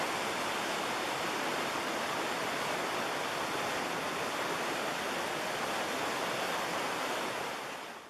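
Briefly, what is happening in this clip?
Small river waterfall.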